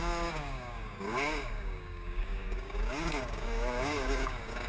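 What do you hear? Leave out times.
KTM SX 65's 65cc single-cylinder two-stroke engine under hard riding, its pitch rising and falling over and over as the throttle is opened and closed, heard from a helmet-mounted camera.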